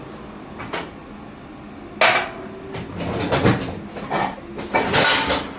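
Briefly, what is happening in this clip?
Dishes and utensils clinking and knocking as they are handled.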